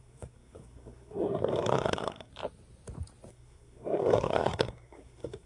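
Squishy stress ball squeezed in the hand close to the microphone: two raspy squishing bursts, one about a second in and another about three and a half seconds in, with faint crackles between.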